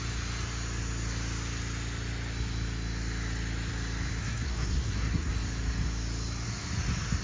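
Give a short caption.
A steady low machine hum.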